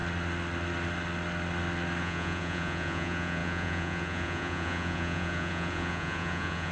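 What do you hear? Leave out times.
Airboat's engine and propeller running steadily under way, a loud even drone that holds the same pitch and level throughout.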